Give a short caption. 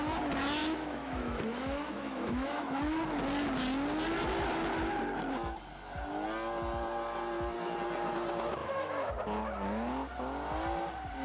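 Drift cars' engines revving hard, their pitch rising and falling over and over, with tyres squealing and skidding as the cars slide through the corners.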